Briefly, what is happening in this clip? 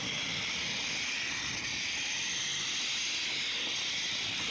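Small electric robot's drive motors and gearboxes whining steadily as its mecanum wheels roll across a hardwood gym floor.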